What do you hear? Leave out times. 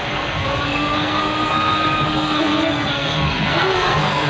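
A motor engine runs steadily in the background, its pitch drifting slowly up and down.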